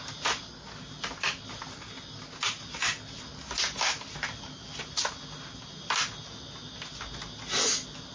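Light, sharp clicks and taps from handling a screwdriver and the plastic parts of a laptop during reassembly, about ten of them spaced irregularly, with a short scrape near the end.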